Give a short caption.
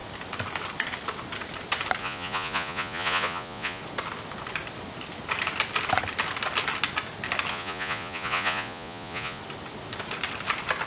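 Typing on a computer keyboard.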